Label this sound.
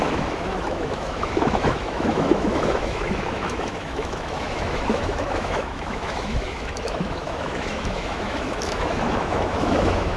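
waves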